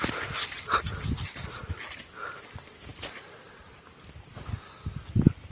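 A dog making a few short, faint sounds, mostly in the first second and once near the end, with quiet in between.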